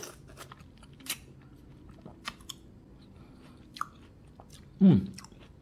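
A person biting into an unpeeled golden kiwifruit and chewing it, heard as a scatter of sharp mouth clicks. About five seconds in comes a short voiced grunt that falls in pitch, the loudest sound.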